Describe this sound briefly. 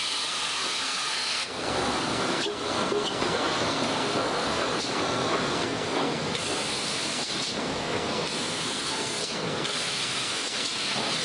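Compressed-air spray gun hissing steadily as non-stick coating is sprayed onto aluminium frying pans; the hiss shifts in tone abruptly at a few points.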